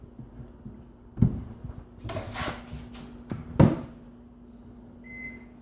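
Two sharp knocks, about one and a half seconds in and again near four seconds, with lighter clicks and rustling between, as the microwave and its wooden shelf are handled. A faint steady hum runs underneath.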